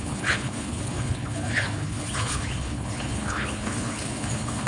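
German shorthaired pointers playing in the spray of a garden hose: a few short, high, rising squeaks and a couple of soft taps over a steady low hum.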